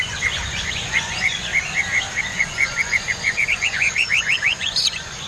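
White-rumped shama singing: a long run of short repeated notes, about four a second, that change to quick rising slurs and end on a higher note near the end.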